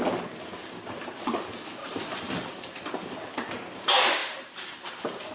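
Plastic-wrapped cardboard trading-card boxes being handled, with irregular rustling and light knocks, and a louder crinkling rustle about four seconds in.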